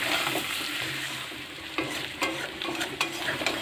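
Chicken and potato pieces sizzling in oil and spice paste in a metal kadai while a metal spatula stirs them, scraping and knocking against the pan several times in the second half. The masala is being slow-fried (kosha) until the oil separates.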